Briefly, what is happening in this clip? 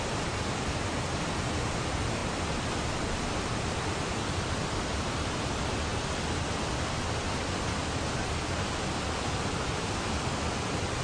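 Steady, even pink-noise-like hiss with no change in level or pattern: the masking noise layer of a subliminal audio track.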